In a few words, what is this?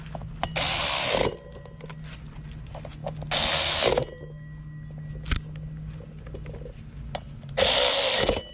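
power drill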